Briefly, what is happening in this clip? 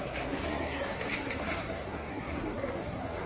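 Brush roller onion peeling machine running steadily, its rollers turning the onions over with a dense rattling rumble and a low hum underneath.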